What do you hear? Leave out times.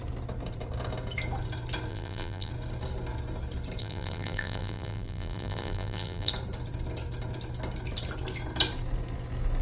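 Water dripping from a leak: faint, irregular drops falling one after another, sometimes in quick clusters, over a steady low hum.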